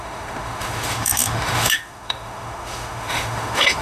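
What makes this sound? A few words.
bolts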